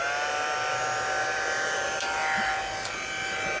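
Embossing heat tool switched on, its fan motor winding up in pitch and then running with a steady hum and rush of air. It drops out for an instant near the end.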